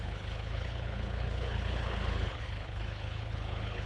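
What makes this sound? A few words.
heavy machinery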